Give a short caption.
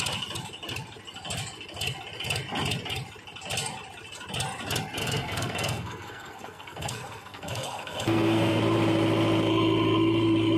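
Powertrac 434 DS Plus tractor's three-cylinder diesel engine running as it pulls a tipping trolley over rough dirt, with many short clicks and rattles.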